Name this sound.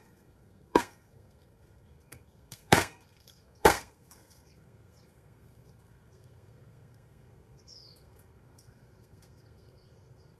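cleaver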